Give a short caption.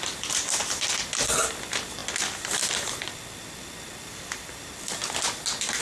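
Plastic and cardboard packaging rustling and crinkling as items are lifted out of a cardboard box and handled, in several bursts of crackly clicks with short pauses between them.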